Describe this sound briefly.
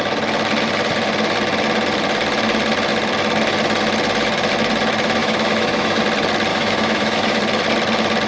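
A Standard 8 cine projector running steadily: a constant mechanical whirr with a steady hum.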